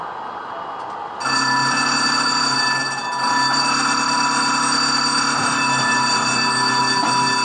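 Tram wheels squealing against the rails: a steady, many-toned squeal that starts suddenly about a second in and dips briefly once.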